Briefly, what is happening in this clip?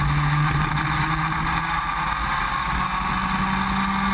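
Comer cadet kart's small two-stroke engine heard onboard at racing speed, its note climbing along the straights and dropping each time the kart slows for a corner, several times over, with wind and road noise underneath.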